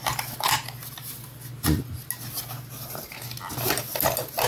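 Handling noise: a few short clicks and rustles from a small metal tin of screwdriver bits being put back into a tool belt pouch and the pouch being rubbed.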